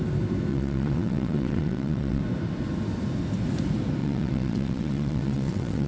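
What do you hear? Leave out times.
Cabin noise of a Boeing 737-800 on its takeoff roll: its CFM56-7B turbofans at takeoff thrust over a steady low rumble from the runway.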